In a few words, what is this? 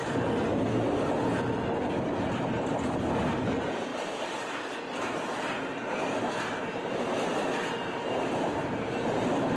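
freight train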